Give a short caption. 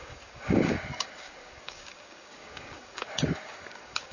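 Scissors snipping through folded aluminium foil.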